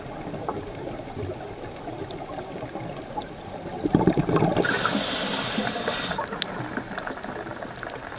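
Scuba diver's breathing heard underwater through the camera housing: a gurgle of exhaled bubbles about four seconds in, then a hiss lasting about a second and a half, over a steady crackling background.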